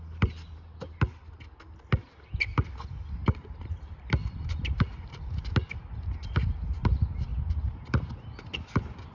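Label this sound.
basketball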